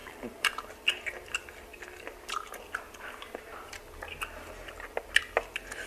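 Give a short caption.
Close-up chewing.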